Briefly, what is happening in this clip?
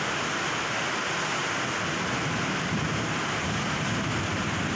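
Heavy wind-driven rain pouring down in a storm, a loud steady hiss.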